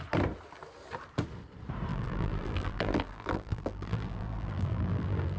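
Aggressive inline skates rolling on asphalt and grinding a 2-inch PVC pipe rail, with several sharp knocks as the skates strike and land on the pipe over a steady rumble of wheels and sliding.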